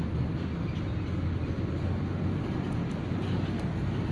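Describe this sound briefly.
A steady low rumble of outdoor background noise.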